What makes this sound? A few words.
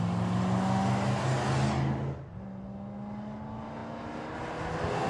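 pickup engine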